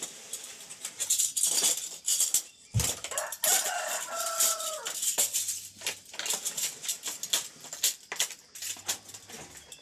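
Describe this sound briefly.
Metal pots, pans and plastic dishes clattering and knocking as they are handled at the stove and shelves.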